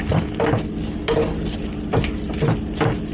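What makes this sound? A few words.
stirring pan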